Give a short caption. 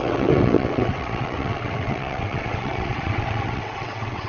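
Motorcycle engine running at low speed, a steady low putter.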